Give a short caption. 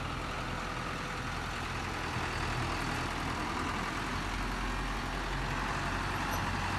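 Diesel engine of a Thaco Forland dump truck running as the truck moves slowly along a muddy dirt road. Its note swells and eases.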